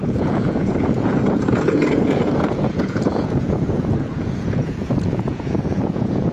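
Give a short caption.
Wind buffeting the camera's microphone as it moves along, a steady loud rushing noise.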